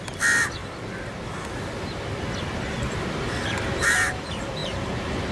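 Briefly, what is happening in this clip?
Crow cawing.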